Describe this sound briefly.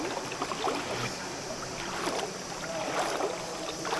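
Water splashing and lapping as a swimmer strokes through calm water.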